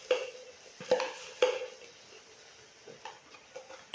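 A metal spoon tapping three times on the Thermomix's stainless-steel mixing bowl, each tap with a short metallic ring, as a spoonful of paprika is knocked in. Fainter knocks follow near the end.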